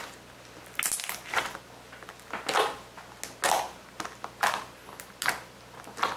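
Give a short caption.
Hands squeezing, pressing and stretching glossy green slime, giving irregular sticky clicks, pops and squelches.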